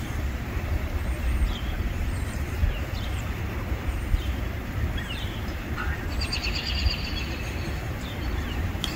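Male Anna's hummingbird singing: scattered thin, high squeaky chirps and a brief rapid buzzy trill about six and a half seconds in, over a steady low outdoor rumble.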